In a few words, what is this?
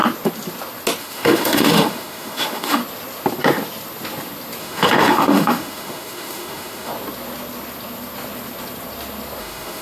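phone parts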